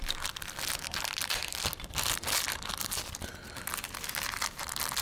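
Small clear plastic parts bag crinkling as it is handled, with one sharper click about one and a half seconds in.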